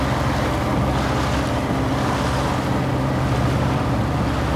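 Motorboat engine running steadily underway, with water rushing past the hull and wind buffeting the microphone.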